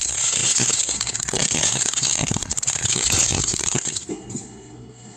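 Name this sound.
grain pouring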